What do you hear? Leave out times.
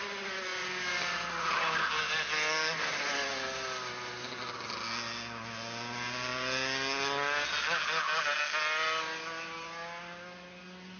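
A racing kart's Parilla Leopard 125cc two-stroke engine running at speed on the track.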